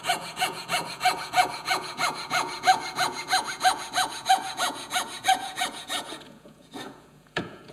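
Coping saw cutting a curve in a pine board, in quick, even strokes that stop about two-thirds of the way through, followed by a couple of light knocks.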